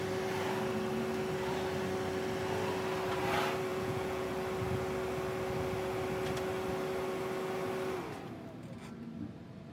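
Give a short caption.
A motor running steadily with a whining hum.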